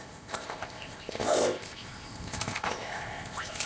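Long wooden paddle stirring a big metal pot of thick chili, with scattered short knocks and scrapes of wood against the pot and through the mix.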